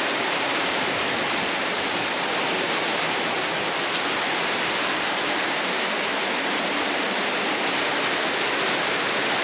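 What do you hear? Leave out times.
Heavy rain pouring down steadily, a dense even hiss that does not let up.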